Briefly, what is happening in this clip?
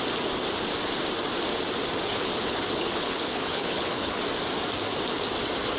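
Heavy rain pouring down steadily onto a grassy yard.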